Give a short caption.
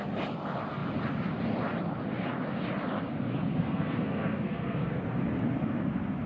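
Low-flying military jet passing close.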